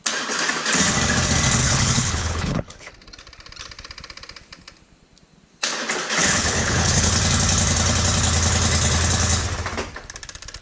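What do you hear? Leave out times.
Polaris Scrambler 850 ATV's parallel-twin engine being started on a weak, jump-started battery.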